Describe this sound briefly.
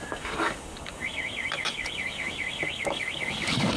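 Scattered clicks and knocks of a screwdriver and metal parts working on a trolling motor's mount, fastening its gas struts.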